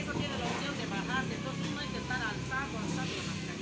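People talking in Spanish, not clearly made out, over a steady low hum of street traffic.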